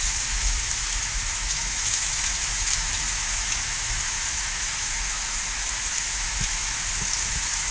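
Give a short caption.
Heavy storm rain pouring steadily: an even hiss.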